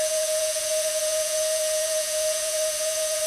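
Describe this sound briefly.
Sound-design drone: one sustained steady tone over a constant hiss.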